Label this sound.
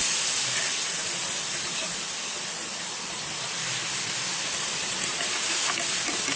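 frying food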